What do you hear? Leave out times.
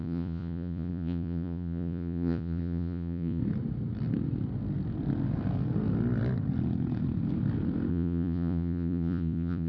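Several motocross bikes racing on a dirt track, their engines revving up and falling back over and over as they go round.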